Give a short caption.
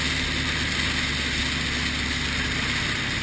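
Steady in-cabin drone of a moving vehicle: engine and road hum under a downpour drumming on the roof and glass.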